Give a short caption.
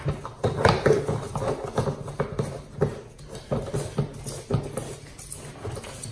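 Irregular handling knocks and clicks as a cordless drill is picked up and fitted into the drive hub of a Ridgid FlexShaft drain-cleaning machine.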